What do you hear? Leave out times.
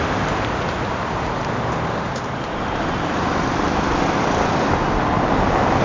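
Road traffic.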